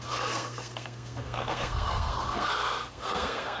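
A person's breathing close to the phone microphone, with soft rustling from handling, over a faint steady low hum.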